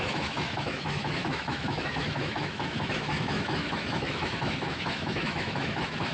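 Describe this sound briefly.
Long freight train of open wagons rolling past, loud and steady: the rumble and rapid clatter of many wheels over the rail joints.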